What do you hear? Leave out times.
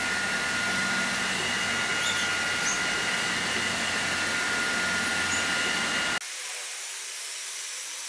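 Makita DHG181 18V cordless heat gun blowing at top speed and top heat: a steady rush of air with a high fan whine, and low wind rumble on the microphone.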